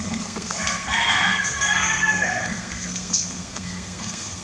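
A rooster crowing once in the background: one long call of about two seconds, starting about a second in.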